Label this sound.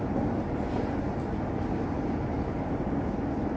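background rumble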